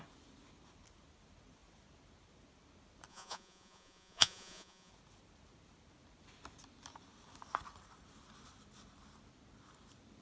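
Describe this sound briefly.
A few sharp clicks and light taps from an all-metal fountain pen being capped and handled.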